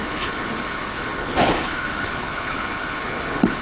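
Steady camcorder tape hiss with a faint constant hum, broken by two brief clicks: a soft one about one and a half seconds in and a sharper one near the end.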